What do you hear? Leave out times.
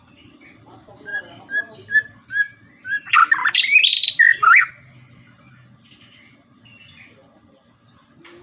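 White-rumped shama singing in separate phrases.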